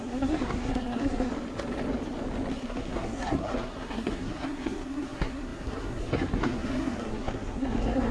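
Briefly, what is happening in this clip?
Mountain bike rolling over a rough dirt trail: continuous tyre and trail noise with frequent small rattles and clicks from the bike, and wind rumble on the microphone.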